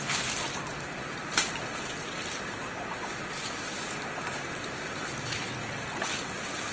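Wild turkeys foraging: soft rustling and scratching in leaf litter and gravel, with a sharp click about one and a half seconds in, over a steady background hiss.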